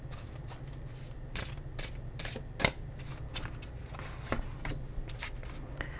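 Oracle card deck being shuffled by hand: a quick, irregular run of card flicks and slaps.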